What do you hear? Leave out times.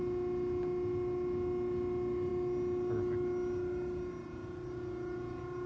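Betenbender hydraulic squaring shear running with a steady, even hum while its back gauge is driven back toward zero.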